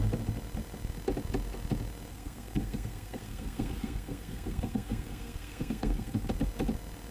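Computer keyboard being typed on: quick, irregular key clicks over a low steady hum.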